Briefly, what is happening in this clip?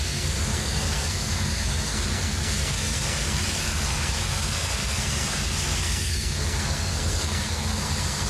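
Steam-cleaning pressure lance spraying a hot jet of water and steam onto a stone garden ornament, a steady hiss with a constant low hum underneath.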